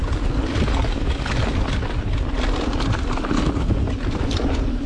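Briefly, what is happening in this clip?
Mountain bike riding down a dirt forest trail: a steady rumble from the tyres rolling over dirt and leaf litter, with frequent clicks and rattles from the bike and wind on the camera's microphone.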